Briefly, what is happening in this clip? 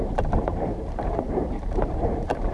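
Steady rustling noise with scattered sharp clicks, made by a person walking across dry dirt in an analog spacesuit: suit fabric and fittings rubbing, footsteps, and wind on the suit-mounted microphone.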